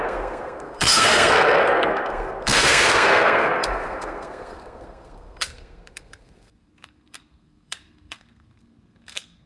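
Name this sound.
rifle gunshots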